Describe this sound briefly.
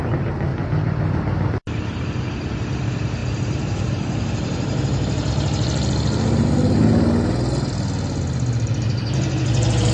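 Heavy diesel truck engines with manifold-split (mani-wari) exhaust running loud and deep as the trucks pass, the note rising and falling.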